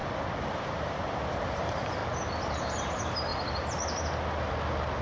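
Steady outdoor background noise, with a small songbird singing a high, twittering phrase from about two seconds in, lasting a couple of seconds.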